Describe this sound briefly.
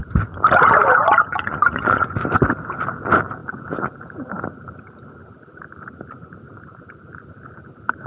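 Muffled underwater sound heard through an action camera's waterproof housing in shallow sea water, over a faint steady high hum. Loud crackling and knocks of water movement against the housing come in two spells.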